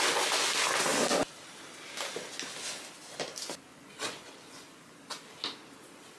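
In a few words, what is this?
handling noise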